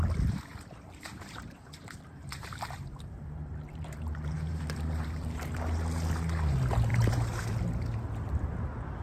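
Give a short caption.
Shallow water trickling and splashing over a concrete channel bed, with wind buffeting the microphone.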